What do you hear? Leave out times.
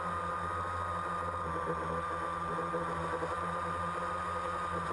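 Multirotor drone's motors and propellers whirring steadily in flight, a high whine whose pitch wavers slightly as it holds and shifts position.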